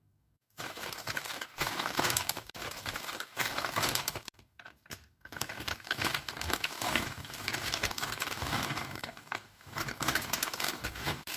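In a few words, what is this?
plastic bag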